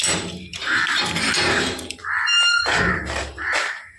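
A padlock is unhooked and the bolt of a rusty wrought-iron gate is slid back, with metal clanking and scraping, then the gate creaks open in several short squeals.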